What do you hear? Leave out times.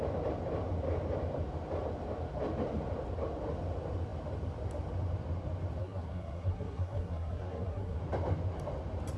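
Hankyu 7300 series electric train with Toyo IGBT inverter running along the line: a steady low rumble of wheels on rail with scattered clicks over joints.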